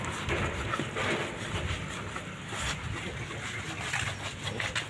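Hands scrubbing shampoo lather through a wet Rottweiler's coat: a quiet, steady wet rubbing, with a couple of faint clicks near the end.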